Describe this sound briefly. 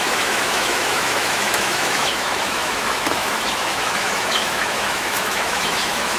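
Steady heavy rain falling, a continuous even hiss.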